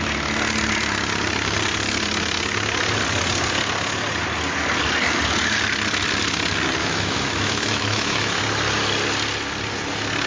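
Several racing go-kart engines running at speed as a close pack of karts passes, the sound swelling and easing, loudest about six seconds in.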